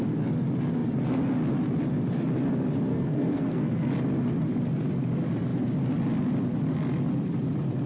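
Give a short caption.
A pack of Yamaha race motorcycles running together on the starting grid: a dense, steady engine drone, with throttles blipped now and then into short revs.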